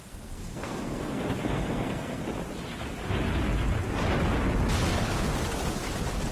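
Thunderstorm: heavy rain with rolling thunder, fading in from nothing and growing louder about three seconds in.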